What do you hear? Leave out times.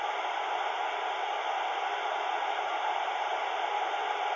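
Yaesu FT3D handheld radio's speaker hissing with FM receiver noise, a faint steady 1 kHz test tone just audible through the hiss: a very weak signal from a TinySA Ultra generator near the limit of the receiver's sensitivity.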